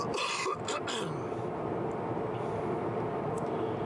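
A man clears his throat, a few short rough bursts about half a second in, over the steady hum of road and engine noise inside a moving car.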